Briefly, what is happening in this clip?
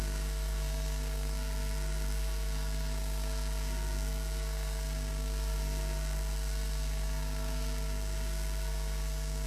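Steady electrical mains hum with a buzzy edge and faint hiss, unchanging throughout.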